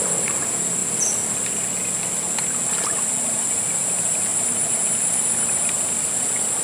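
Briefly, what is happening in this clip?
Steady high-pitched drone of an insect chorus, unchanging throughout.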